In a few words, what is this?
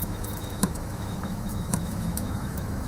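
soldering iron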